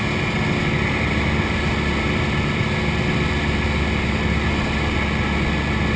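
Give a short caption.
Cessna 172's piston engine and propeller droning steadily, heard from inside the cockpit, with no change in power.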